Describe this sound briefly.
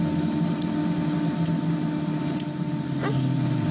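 Light, scattered clicks and taps of small metal screws against 3D-printed plastic parts as they are pushed into the holes of a printed ring, over a steady low hum.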